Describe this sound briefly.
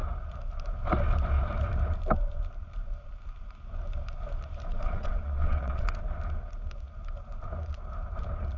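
Wind gusting on the microphone, rising and falling, with faint crackling from a burning pile of logs and branches.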